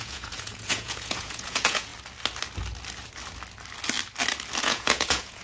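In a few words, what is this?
plastic packaging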